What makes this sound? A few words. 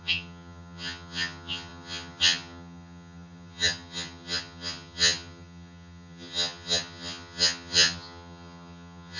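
breath pulses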